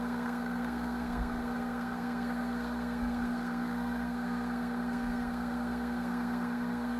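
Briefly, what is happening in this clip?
Mcilpoog WS-203 super-automatic espresso machine's pump running with a steady hum while it brews espresso.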